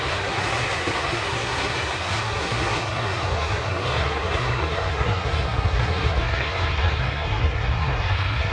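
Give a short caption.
Jet airliner's engines running loud.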